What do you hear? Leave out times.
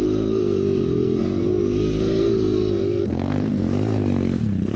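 Trail motorcycle engine running under load off-road, its revs rising and falling as the throttle is worked.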